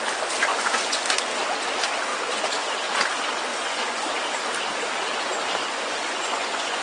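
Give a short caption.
Steady rush of flowing flood water from a swollen stream.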